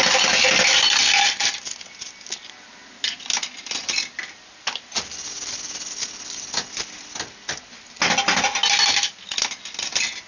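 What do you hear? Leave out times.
Bell-Fruit Fore & Aft fruit machine working.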